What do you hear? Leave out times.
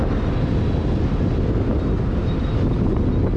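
A car driving at speed: a steady rumble of engine and tyres on the road.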